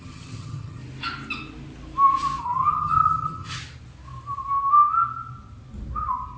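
Cockatiel whistling several short phrases, each a held note that bends slightly upward, with a few sharp clicks in between.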